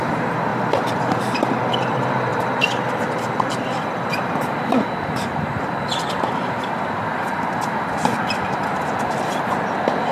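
Tennis balls being struck by rackets and bouncing on a hard court during a serve and rally: a string of sharp pops at uneven intervals, the loudest about five seconds in, over a steady background hiss.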